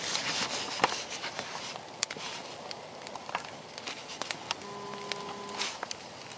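Wood campfire crackling, with irregular sharp pops and snaps throughout and a hiss over the first couple of seconds. A faint steady tone sounds for about a second, about five seconds in.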